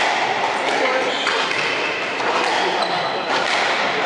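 Squash rally on a wooden court: the rubber ball smacking off rackets and walls, with short high squeaks of shoes on the floor, over steady background chatter.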